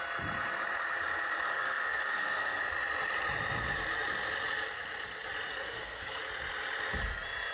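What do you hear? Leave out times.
Hydraulic pump of an RC hydraulic backhoe loader (LESU Volvo BL71 model) whining steadily, growing louder and easing off in long stretches as the backhoe arm is worked through its dig, with a few dull knocks.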